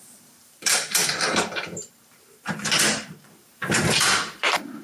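A door chain lock being slid out of its track and the door unlocked: metal rattles and sharp clicks in three bursts, near the start, about three seconds in and about four seconds in, the last the loudest.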